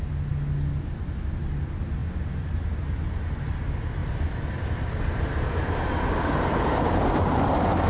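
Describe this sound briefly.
A car passing along the road.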